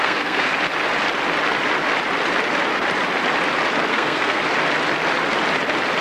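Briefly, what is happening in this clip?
Audience applause, a dense, even clatter of many hands clapping that keeps up without a break.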